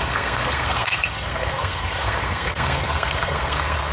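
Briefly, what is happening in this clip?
Shallow creek trickling steadily over rocks.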